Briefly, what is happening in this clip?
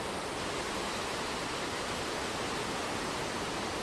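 Whitewater rapids rushing through a rocky gorge: a dense, steady rush of water that does not change.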